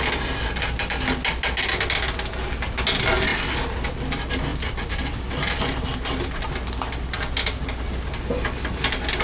Baseline Sub, Boulder, CO, USA - Sound of Cooking